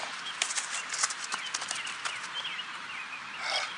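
Running footsteps on an artificial turf pitch: a string of quick, irregular light taps.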